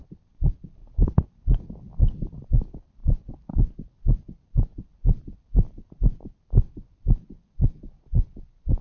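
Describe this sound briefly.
A strong heartbeat: low thumps in a steady, even rhythm.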